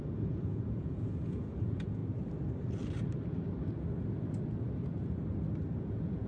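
Steady low roar of jet engines and rushing air heard inside an airliner's cabin as it climbs after takeoff, with a short hiss about two and a half seconds in.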